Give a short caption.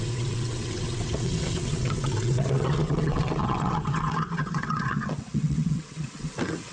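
Kitchen sink draining through the freshly snaked drain, the faucet running into it, over the steady low hum of the garbage disposal motor running.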